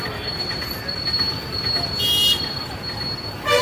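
Busy roadside market ambience: a steady low traffic rumble with background voices, a brief vehicle horn toot about two seconds in, and a louder short sound near the end.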